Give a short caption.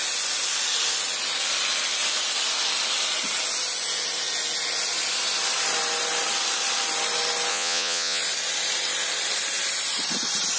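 Handheld angle grinder with a sanding disc running steadily against wood, sanding it: a continuous loud hiss with a faint motor hum beneath.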